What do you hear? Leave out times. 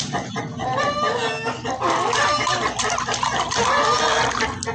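Chickens clucking: a continual run of short, repeated calls.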